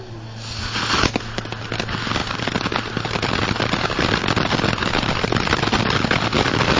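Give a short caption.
Ground fountain firework spraying sparks.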